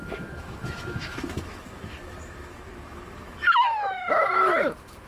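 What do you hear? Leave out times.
Alaskan Malamute puppy crying.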